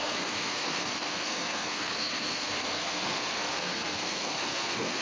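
Steady hiss and whir of syringe assembly and packaging machinery running on a factory floor, with a faint steady hum underneath.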